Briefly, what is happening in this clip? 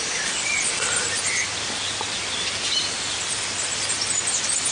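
Steady outdoor background hiss with scattered short bird chirps.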